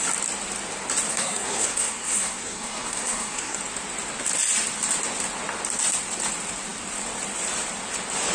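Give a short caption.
Rustling and crinkling of an insulated delivery bag's foil-lined lining and polyester fabric as hands fit and adjust its inner panels, with a few sharper crackles.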